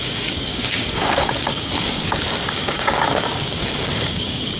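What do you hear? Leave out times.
Footsteps on dry twigs and leaf litter of a forest floor.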